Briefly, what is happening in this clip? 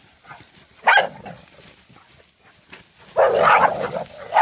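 Dog barking while playing.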